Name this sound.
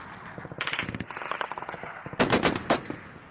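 machine gun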